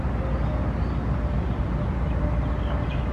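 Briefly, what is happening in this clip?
Small birds chirping in short high calls over a steady low background rumble.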